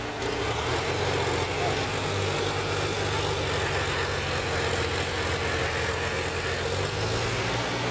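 Tractor diesel engine running steadily, its note shifting slightly near the end.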